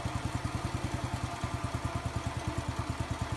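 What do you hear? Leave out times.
Cub Cadet garden tractor engine idling smoothly with an even firing beat, soon after a cold start from a month of sitting unused.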